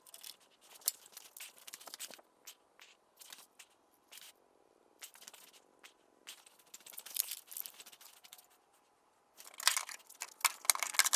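Light, scattered clicks and scrapes of hand tools and metal hardware being handled during suspension work, with a denser run of quick clicks near the end.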